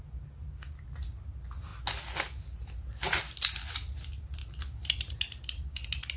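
Hands handling a small plastic coin tube: two short scraping rustles, then a run of light plastic clicks.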